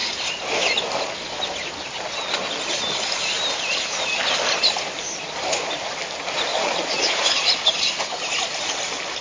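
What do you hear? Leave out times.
Wild birds calling around a waterhole: a dense, continuous chatter of short high chirps, with now and then a louder, harsher call.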